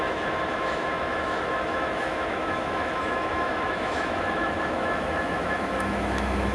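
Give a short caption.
Trains running at a station: a steady multi-tone drone of diesel and traction machinery from a Class 66 diesel freight locomotive and passenger multiple units. One whine rises slowly in pitch as a unit pulls away.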